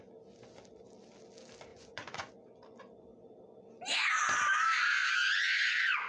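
A few faint knocks and clicks, like plastic toy dishes being handled, then about four seconds in a loud, high-pitched wavering scream from a child's voice lasting about two seconds.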